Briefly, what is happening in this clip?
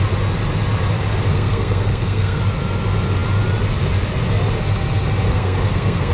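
Steady rush of airflow around the closed canopy of a 1977 Glaser-Dirks DG-200 sailplane in flight, heavy in the low end. Faint wavering tones rise and fall now and then.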